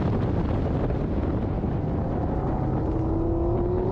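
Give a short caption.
Porsche 718 Boxster GTS driven at track speed, heard as a loud, steady rush of wind on the microphone with the engine note underneath.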